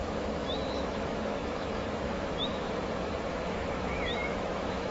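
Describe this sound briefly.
Steady hum of a stationary diesel locomotive idling, with small birds giving short high chirps now and then.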